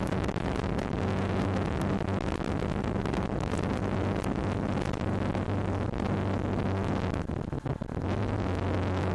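Heavy wind rush on the microphone over the steady drone of a Yamaha R15's 150 cc single-cylinder engine at cruising speed, with a brief dip in the noise about seven seconds in.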